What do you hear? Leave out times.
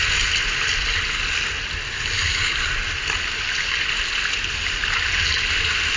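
Rushing whitewater around a kayak running a river rapid: a steady hiss of broken water that swells louder a few times, with low bumps and rumble underneath.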